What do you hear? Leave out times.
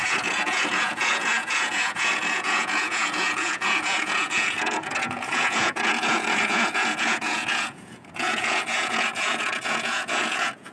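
Iron bar being rubbed and rasped in a steady, rapid scraping. This is the noise used to drive sasing sea worms up out of their burrows in the sand.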